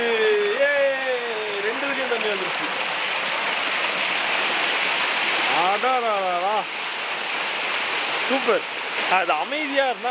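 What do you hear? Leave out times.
Water from a decorative stone fountain, pouring from spouts and spilling over its tiers into the pools below: a steady splashing rush.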